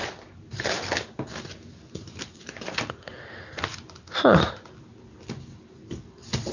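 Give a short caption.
Rustling and handling of paper and plastic crafting supplies on a desk, with scattered light knocks.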